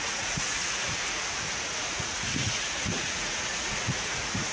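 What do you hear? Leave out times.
Steady hiss of outdoor ambience.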